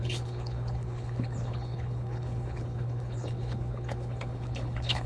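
Several dogs moving about on a paved yard and nosing at eggs: faint scattered clicks and taps, with one sharper click near the end, over a steady low hum.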